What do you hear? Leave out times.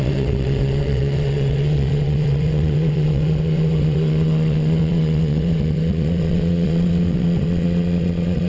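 BMW S 1000 RR's inline-four engine heard from a camera mounted on the bike, running at moderate throttle. Its note climbs slowly for most of the stretch.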